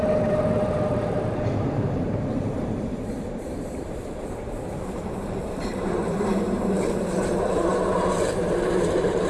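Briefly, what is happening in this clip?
Steam train running along the track.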